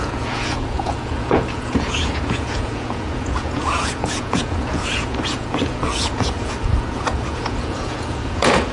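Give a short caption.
Bone folder rubbing book cloth down onto the glued spine of a paperback: a run of short scraping strokes and small taps over a steady low hum.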